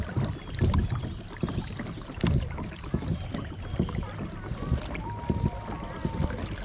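Pelican Catch 130 Hydryve pedal-drive kayak underway: irregular low knocks and clunks from the pedal drive and hull, with water sloshing and wind rumble on the mounted camera's microphone. Two louder knocks come about a half and two seconds in.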